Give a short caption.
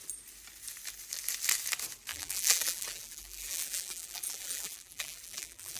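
Tissue paper and bubble wrap crinkling and rustling as a small package is unwrapped by hand, with irregular sharp crackles.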